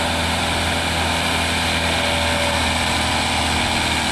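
Kubota M108S tractor's diesel engine running at a steady speed, a constant low hum with a broad hiss over it and no revving.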